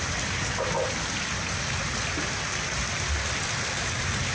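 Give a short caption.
Heavy rain pouring down and splashing on paved ground and standing puddles: a steady hiss.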